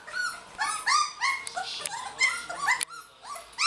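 A litter of young goldendoodle puppies whining and yipping, short high cries overlapping several times a second.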